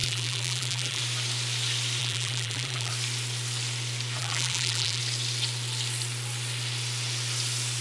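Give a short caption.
Battered rock cod fillets frying in shallow oil in a cast-iron skillet: a steady, even sizzling. A steady low hum runs underneath.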